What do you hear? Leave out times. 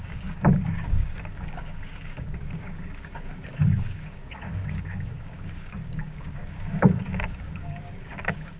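Water splashing and slapping against a canoe hull right at the waterline, over a steady low rumble of wind on the microphone. A few sharp slaps stand out.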